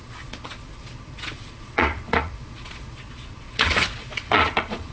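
Tarot cards being handled on a table: a few sharp taps and flicks, two about one and a half seconds in and more about three and a half seconds in, the loudest near the middle.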